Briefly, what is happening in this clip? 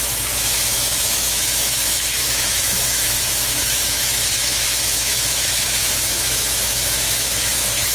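Ground beef and garlic sizzling steadily in a hot nonstick skillet while being stirred and scraped with a wooden spatula.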